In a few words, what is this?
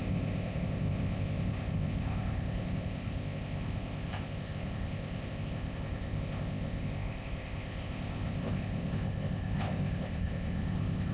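excavator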